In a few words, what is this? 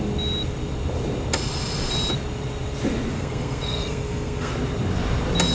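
heart monitor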